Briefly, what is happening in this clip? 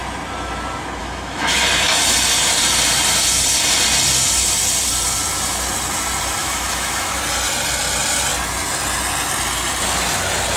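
Electric arc welding on a steel frame joint.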